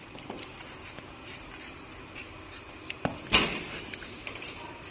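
Corgi puppy's claws clicking faintly on a tiled floor as it trots up carrying a rubber toy, with a short sharp knock about three and a half seconds in.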